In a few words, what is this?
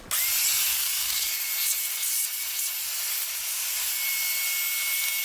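vacuum cleaner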